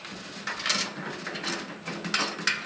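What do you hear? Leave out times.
Irregular small metal clicks and scrapes as bolts and washers are threaded by hand into the sump's round flange plate on top of a fuel cell.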